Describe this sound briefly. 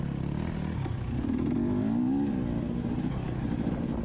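Dirt bike engine running hard, revving up and down repeatedly as it rides through the trail.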